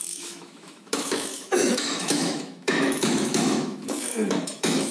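Red-faced soft mallet striking a steel tube drift to drive a bearing into an aluminium gearbox casing and seat it: a series of blows roughly a second apart, each dying away with a short ring.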